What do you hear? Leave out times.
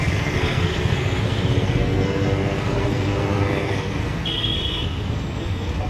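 A motor vehicle engine running close by.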